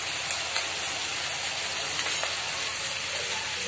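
Chopped onion, ginger-garlic paste and dried red chillies frying in hot oil in a kadhai: a steady sizzle with a few faint pops.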